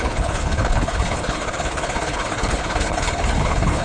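Mahindra Arjun Ultra 555 DI tractor's four-cylinder diesel engine running steadily at low revs as the tractor moves slowly.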